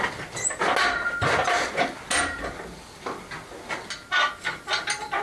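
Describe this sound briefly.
Steel acrow props being handled and set up: irregular metal clanks and rattles of the tubes.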